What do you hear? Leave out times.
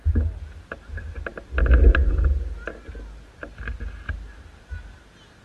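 Low rumbling and knocking on a moving camera's microphone, with many scattered sharp clicks.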